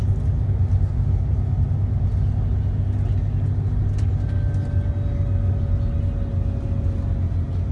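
Steady low engine and road rumble heard from inside a moving vehicle's cabin.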